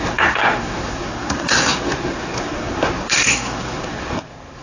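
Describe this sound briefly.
Scattered separate clinks and knocks. After a short pause, a cocktail shaker is shaken with ice.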